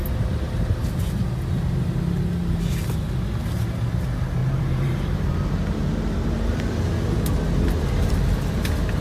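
Mitsubishi Pajero Sport heard from inside its cabin, driving off through slow city traffic: a steady low engine hum and road rumble.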